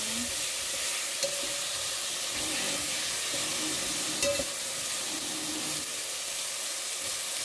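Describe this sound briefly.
Tomato wedges and shallots sizzling steadily in hot oil in a pot, with tongs turning them and clicking against the pot a few times.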